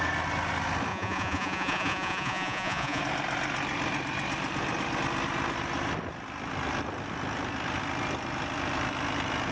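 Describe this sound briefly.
Detroit Diesel Series 60 12.7-litre inline-six turbo diesel idling steadily, heard close up in the engine bay.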